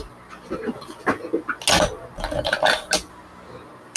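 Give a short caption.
Plastic markers being handled and set down on a tabletop: scattered clicks and taps.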